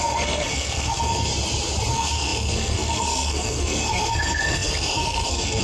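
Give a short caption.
Outdoor background noise.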